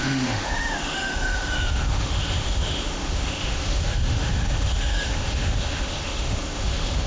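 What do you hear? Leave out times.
Outdoor ambience of birds chirping and whistling over a low rumble.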